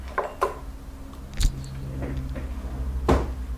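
A few short, sharp clicks and knocks of tools and small objects being handled on a workbench, the loudest about one and a half seconds in and another near the end, over a steady low hum.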